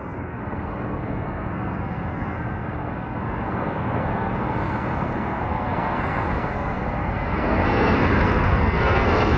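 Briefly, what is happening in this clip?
Jet engines of a large wide-body airliner running loud and continuous as it passes, with a steady high whine over the rumble.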